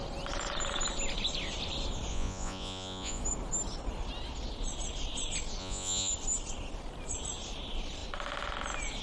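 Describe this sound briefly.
Birds singing and chirping in a dense, continuous chorus over a low steady background rumble.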